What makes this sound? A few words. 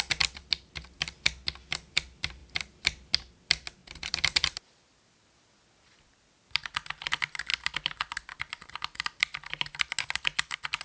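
mechanical keyboard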